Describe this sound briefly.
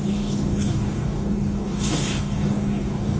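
A steady low electrical hum, with scattered rustling as the straps of a leg splint are handled and fastened.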